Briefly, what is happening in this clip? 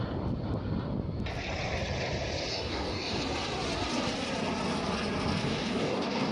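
Small jet aircraft flying past overhead with a loud, steady engine rumble.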